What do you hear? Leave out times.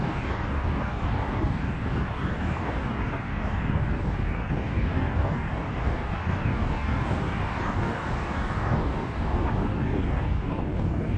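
Wind buffeting the microphone over the steady road and tyre noise of a car driving at speed.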